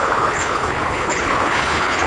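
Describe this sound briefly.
Airbus A350-941's Rolls-Royce Trent XWB turbofans running at taxi power: a steady jet rush that swells slightly as the aircraft passes.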